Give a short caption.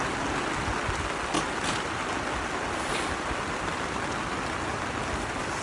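Steady patter of rain on the plastic film of a greenhouse.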